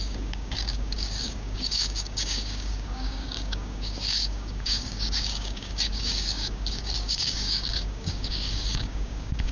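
Soft scratching and rubbing on a hidden object held close to the microphone, in a series of short hissy strokes; sharper taps begin near the end.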